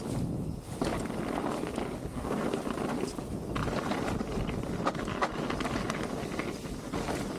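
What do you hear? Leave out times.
Wind rushing over the microphone of a mountain bike descending a fast dirt trail, mixed with tyre noise and scattered clicks and rattles from the bike.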